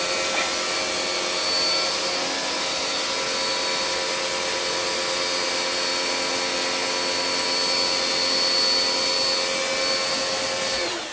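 Electric pressure washer running, its motor-pump giving a steady whine over the hiss of the water jet blasting an air-conditioner evaporator coil. Near the end the trigger is released: the motor winds down and falls quiet, then starts up again.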